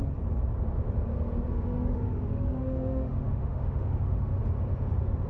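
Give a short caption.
Porsche sports car engine heard from inside the cabin under hard acceleration on a race track.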